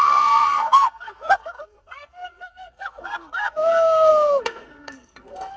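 People shouting excitedly right after a firecracker blast, two long loud yells: one just after the start and one about three and a half seconds in, with shorter shouts between.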